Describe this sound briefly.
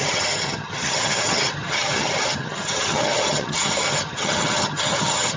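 Wood spinning on a wood lathe with a tool or abrasive rubbing and rasping against it, in repeated passes broken by frequent brief gaps.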